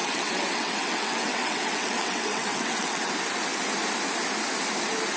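River rapids rushing over rocks: a steady, unbroken rushing of water.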